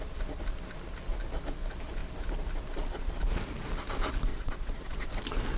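Medium steel fountain pen nib writing on Clairefontaine paper: faint, irregular strokes and light ticks as the nib moves and touches down. The nib is very smooth, with very little feedback.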